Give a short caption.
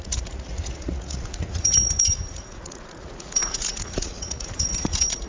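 Metal climbing gear on a harness, carabiners and protection, clinking and jingling in short bursts as the climber moves on the rock, over a low rumble of wind on the microphone.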